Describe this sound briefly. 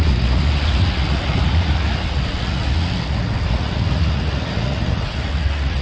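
Wind buffeting a phone's microphone.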